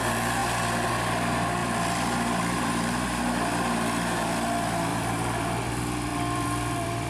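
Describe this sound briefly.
New Holland LS125 skid steer loader running and maneuvering, its engine holding a steady pitch under a whine that steps up and down in pitch several times as it drives and works the bucket.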